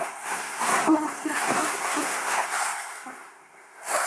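Black plastic wrapping being pulled and crumpled off a boxed engine, in repeated crackling rustles, with a sharp knock about a second in.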